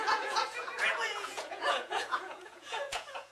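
A small audience laughing and chuckling while a voice keeps talking, with a brief sharp click about two and a half seconds in.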